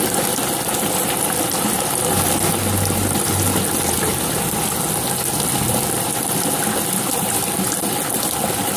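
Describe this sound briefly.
Steady rain falling, a continuous hiss dotted with the small clicks of individual drops.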